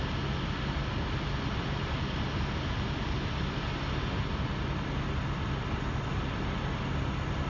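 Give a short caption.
Helicopter in flight, heard from inside the cabin: a loud, steady low drone from rotors and engine with thin, steady high whining tones over it.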